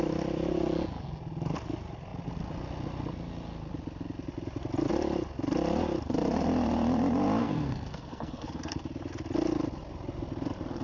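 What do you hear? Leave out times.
Yamaha YZ450F single-cylinder four-stroke dirt bike engine revving up and down as the bike is ridden around a dirt track, heard from a handlebar-mounted camera, with rattling from the bike and wind noise throughout.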